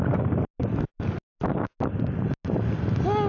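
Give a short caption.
Car moving slowly, with road noise and wind buffeting the microphone.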